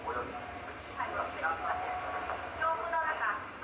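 Voices singing, with held notes, over a steady low hum.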